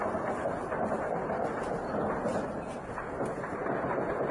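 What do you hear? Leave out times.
Distant automatic gunfire: a long, rapid run of cracks and clatter through the whole stretch, swelling and easing in loudness.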